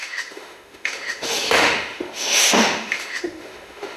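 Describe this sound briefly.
Kicks and knee strikes landing on a handheld foam kick shield.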